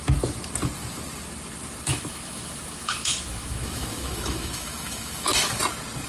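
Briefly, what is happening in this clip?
Scattered clicks and knocks of kitchen things being handled and a drawer being opened.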